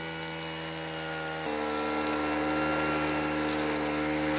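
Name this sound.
leaf vacuum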